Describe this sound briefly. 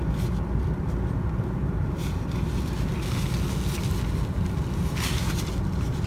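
Steady low rumble inside a car.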